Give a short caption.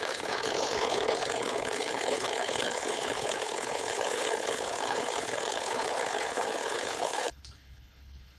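Used blasting media poured through a home-made screening box into stacked plastic buckets to sift it for reuse.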